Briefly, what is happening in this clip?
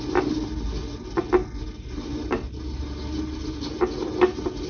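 Ball of a BRIO wooden labyrinth game rolling across the tilting maze board, with irregular sharp clicks as it knocks against the wooden walls, over a steady low hum.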